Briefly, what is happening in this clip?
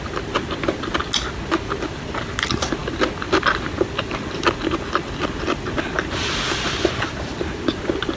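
A person eating close to the microphone: biting and chewing a burger, crinkle-cut fries and a cucumber slice, with many small crunches and mouth clicks.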